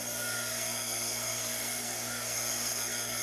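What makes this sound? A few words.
bench grinder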